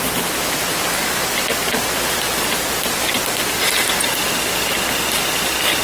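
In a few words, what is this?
pencil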